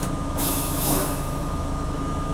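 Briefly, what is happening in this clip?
New York City subway train heard from aboard at the front window on an elevated line.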